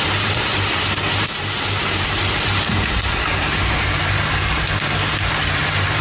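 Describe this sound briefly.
Minced meat and diced carrot filling sizzling in a frying pan: a steady hiss with scattered small crackles and pops.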